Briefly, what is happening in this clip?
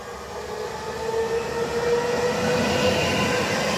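PolRegio EN62A (PESA Elf) electric multiple unit approaching and running in beside the platform. It starts faint and grows loud, with its running noise and a drawn-out tone slowly falling in pitch.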